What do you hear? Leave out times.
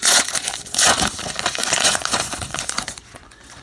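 A sealed Topps Gypsy Queen baseball card pack wrapper torn open and crinkled by hand.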